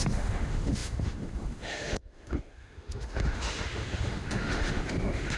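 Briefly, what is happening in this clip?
Rumble and knocks of an action camera being handled and jostled as it is carried about, with many sharp knocks and thuds.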